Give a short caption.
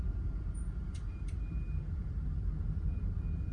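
Steady low rumble aboard a container ship under way in a rough sea, with a faint steady hum above it and scattered faint ticks.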